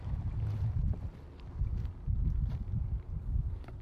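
Wind buffeting the microphone: an uneven low rumble that rises and falls, with a few faint clicks.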